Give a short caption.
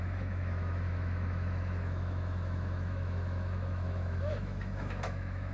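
Caterpillar hydraulic excavator's diesel engine running steadily while digging mud, its note dipping and recovering a few times with the load.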